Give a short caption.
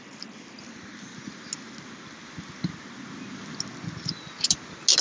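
Boiled crawfish being cracked and peeled by gloved hands: scattered sharp snaps of shell.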